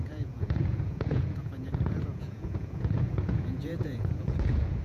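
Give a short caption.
Aerial fireworks going off in quick succession.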